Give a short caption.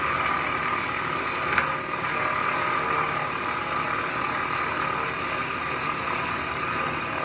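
Vertical milling machine running.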